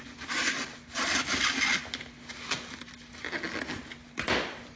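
A pre-oiled Rem Oil gun-cleaning wipe being pulled from its plastic canister and torn off, in several short rustling, tearing pulls. A single sharp click comes near the end.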